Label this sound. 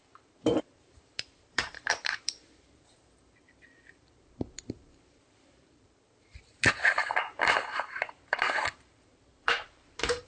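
eyeshadow scraping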